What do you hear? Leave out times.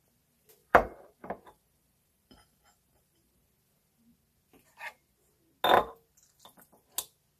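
A glass jar and ceramic tableware handled on a kitchen counter: a few sharp clinks and knocks.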